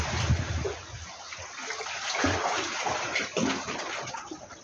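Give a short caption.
Sea water washing and splashing against a breakwater.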